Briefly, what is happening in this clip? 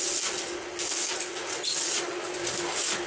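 Electric arc welding on a steel cage frame: the arc crackles and spits in short, irregular spells over a steady hum, with birds chirping among the crackles.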